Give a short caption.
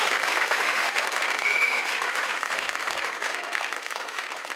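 Audience applauding.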